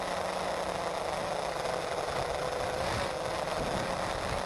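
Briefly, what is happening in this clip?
FPV quadcopter's brushless motors and propellers whining steadily, picked up by the action camera mounted on the quad, with the pitch shifting as the throttle changes.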